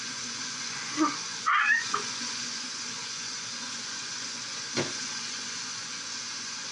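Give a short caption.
Tap water running steadily into a bathroom sink, a constant hiss.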